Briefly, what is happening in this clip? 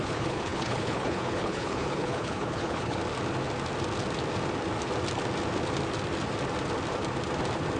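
Steady rain on a car's windshield and roof, heard from inside the car.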